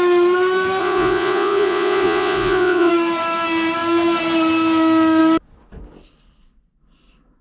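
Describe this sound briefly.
DeWalt router running at full speed under load, its bit trimming a raised plywood lip down flush with the beam. The steady high whine dips and rises slightly in pitch as the cut loads the bit.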